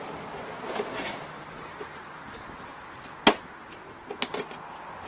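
Handling noises from work on a lawn mower: a brief rustle a little after half a second in, one sharp knock about two-thirds through, then a few lighter clicks.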